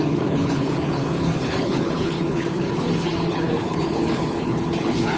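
Interior running noise of a Škoda 15Tr articulated trolleybus on the move: a steady, low hum of the electric traction drive with a faint thin whine over it, plus road and body noise.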